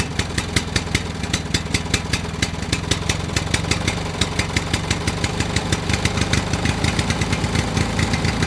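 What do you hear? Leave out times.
Tractor engine idling, a steady run with an even, regular chug.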